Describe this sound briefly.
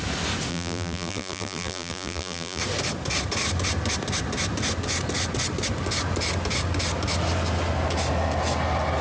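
Charcoal and a small brush rubbing on drawing paper.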